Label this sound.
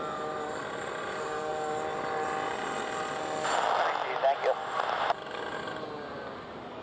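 motor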